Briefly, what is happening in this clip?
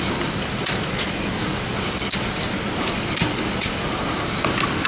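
Small, sharp plastic clicks and taps of LEGO pieces being handled and pressed together on a motorcycle model.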